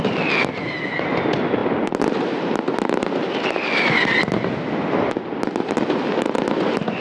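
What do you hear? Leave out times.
Aerial fireworks display: rapid bangs and crackling from bursting shells.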